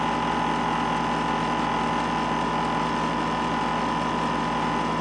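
Slide projector running with a steady fan hum and a thin whine, then a few sharp clicks near the end as the slide mechanism works.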